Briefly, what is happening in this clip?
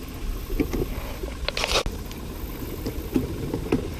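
Handling noise on a small fishing boat: a low steady rumble with a few scattered knocks and clicks.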